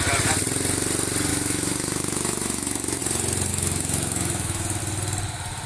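Honda C70's small single-cylinder four-stroke engine, converted to an automatic with the chain drive kept, running as the motorcycle pulls away; its revs rise over the first couple of seconds, then it runs on steadily, a little fainter near the end as it rides off.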